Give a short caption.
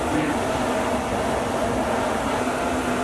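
Steady roar of a commercial gas burner under a large steel pot of boiling water.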